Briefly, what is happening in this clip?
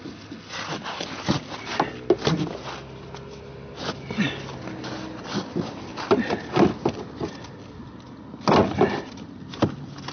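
Hands scraping and scooping crusty, packed snow out from under a car's side sill, making irregular crunches and knocks. The snow has the car high-centered.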